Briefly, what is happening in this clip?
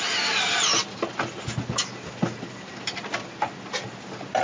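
Scattered knocks and clicks of chipboard furniture panels and shelves being handled and fitted during cabinet assembly.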